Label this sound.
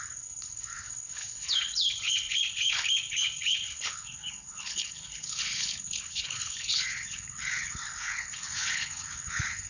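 bird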